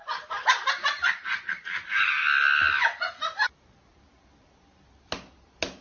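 A person laughing in quick, rhythmic bursts for about four seconds, rising to a higher, held note near the end of the laugh. Then, after a short quiet spell, two short sharp taps about half a second apart.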